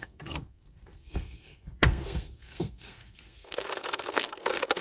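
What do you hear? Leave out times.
A sharp knock and a few scattered clunks and scrapes of tool work.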